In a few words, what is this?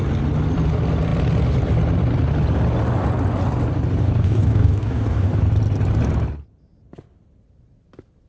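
vehicle engine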